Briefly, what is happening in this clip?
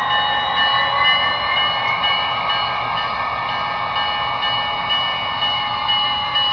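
Diesel engine sound from the TCS WOW sound decoder in an HO-scale Bachmann GP35, played through the model's small speaker as the locomotive runs in reverse along the track.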